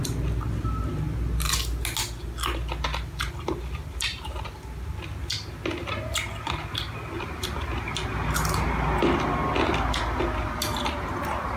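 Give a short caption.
Close-up crunching bites and chewing of crisp unripe green mango slices, many sharp crackling crunches over a wet chewing sound.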